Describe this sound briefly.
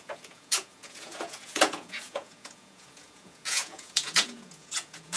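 Zip ties being threaded through a pleated furnace filter's cardboard frame and pulled tight against a plastic box fan: irregular plastic clicks, rustles and scratches.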